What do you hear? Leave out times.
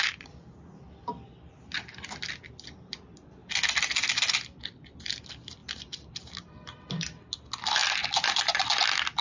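Small hard candy tablets rattling and clattering as they are shaken and poured out of plastic bottles onto a plate.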